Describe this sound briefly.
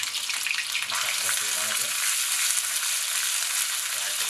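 Ginger-garlic, coriander and chilli paste sizzling in hot oil with browned onion in a kadhai.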